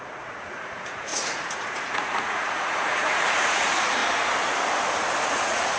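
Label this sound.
road traffic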